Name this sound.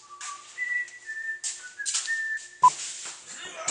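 whistling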